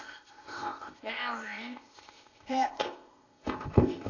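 A young boy making wordless, animal-like vocal noises in two stretches, followed by a sharp knock about three seconds in and dull thumps and rustling near the end.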